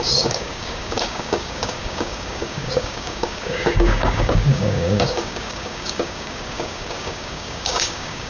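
Light clicks, taps and rustles of hands handling and working at a metal DVD tin to open it, with a low bump about three and a half seconds in and a sharper click near the end.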